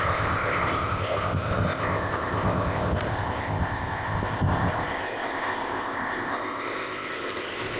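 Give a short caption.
Outdoor gas wok burner running with a steady flame under the wok, while wind buffets the microphone in low, irregular gusts.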